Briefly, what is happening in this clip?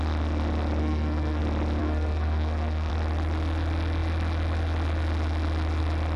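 Arctic Cat ATV engine running loud and steady.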